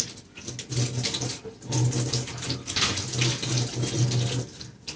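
Water trickling and splashing in a bucket of live mentarang clams, irregular and strongest about halfway through, with a low hum that pulses on and off.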